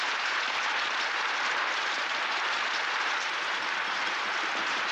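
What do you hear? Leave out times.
Rain falling steadily, a dense even hiss of drops on the garden and a table set with china cups.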